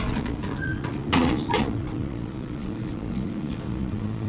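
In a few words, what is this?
kitchen utensils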